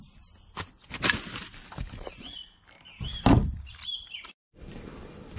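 Rubbish dropped into a plastic wheelie bin: rustling and knocks against bin bags, with one loud thump a little past the middle. The sound then drops to faint, steady outdoor background.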